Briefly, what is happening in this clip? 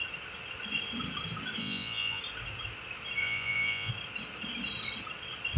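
Crickets chirping at night.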